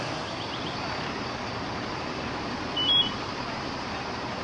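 Fire apparatus engines running with a steady noise, and a short high beep a little past two and a half seconds in.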